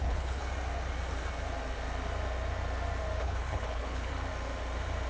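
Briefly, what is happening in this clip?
Vehicle engine idling steadily as a low rumble.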